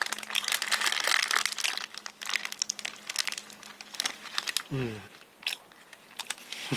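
Close-up crinkling and crackling for about five seconds, followed by two short hummed "mm" sounds.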